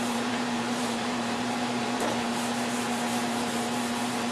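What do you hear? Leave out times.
Electric power sander running steadily against wood, a constant motor hum under the hiss of the abrasive, with a few faint clicks scattered through.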